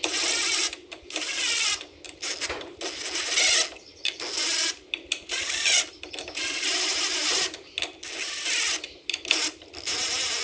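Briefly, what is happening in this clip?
Cordless drill/driver spinning a 10 mm socket in many short bursts with brief pauses, running the four clutch spring bolts down a little at a time. This is the stage that compresses the new clutch springs and sets the tension on the clutch pack.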